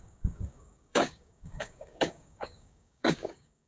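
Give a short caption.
Long-poled harvesting sickle (egrek) cutting into an oil palm's crown: about a dozen sharp cracks and knocks, irregularly spaced.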